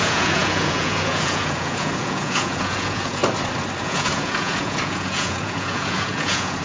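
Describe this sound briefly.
Kubota DC-70 Plus combine harvester's diesel engine running steadily at working speed while it harvests rice, a low even hum under the noise of its threshing machinery.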